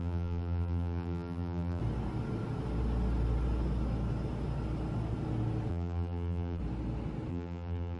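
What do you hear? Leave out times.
An EMU3000 electric express train standing at the platform with a steady equipment hum.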